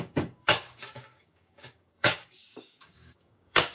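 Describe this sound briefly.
Pneumatic nail gun firing into a plywood panel as it is fixed in place.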